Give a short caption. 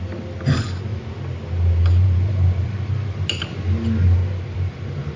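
Knife blade scraping around the inside of a ceramic ramekin to loosen a baked custard.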